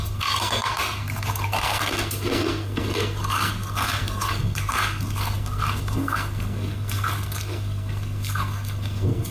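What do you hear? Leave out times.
Crunching bites and chewing of thin slabs of carbonated soda-water ice, close to the microphone. The crunches come in rapid bursts with short pauses between them, over a steady low hum.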